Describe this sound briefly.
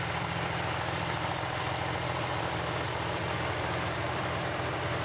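Large articulated diesel tractors, a Rába 300 and a Kirovets K-701, running steadily under load while pulling ploughs, with a strong low engine hum.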